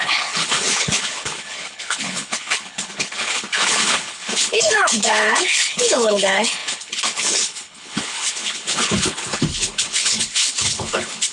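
Clicks and rustles of a small rainbow trout being handled and unhooked over an ice-fishing hole, with two short, drawn-out whine-like vocal sounds in the middle.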